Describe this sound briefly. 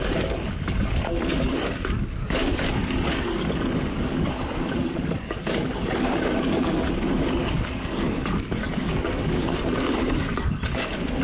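Bicycle ridden over rough ground: tyres crunching and frequent rattling knocks from the bike, with wind buffeting the helmet or chest camera's microphone.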